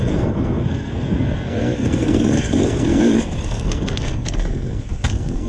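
KTM dirt bike's two-stroke engine revving up and down as it climbs a rocky trail. A few sharp knocks come in the second half.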